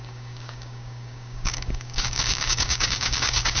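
Rune stones being shaken together, a rapid clatter of stone clicking on stone that starts a little under two seconds in and keeps going, over a low steady hum.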